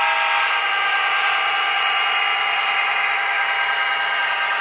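Onboard sound decoder of a Broadway Limited Imports Paragon4 HO-scale EMD GP20 model locomotive playing its diesel engine sound through the model's small speaker as it runs. A steady, thin sound of several held tones with little low end.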